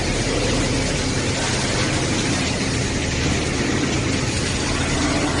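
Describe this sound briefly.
Steady factory machinery noise: a constant hiss with a low hum underneath, unchanging throughout.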